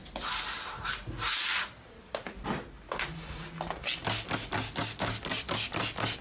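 A net curtain is slid aside with two rubbing swishes. Then a trigger spray bottle is squeezed rapidly, about five or six quick sprays a second for some three seconds, misting glass cleaner onto the window.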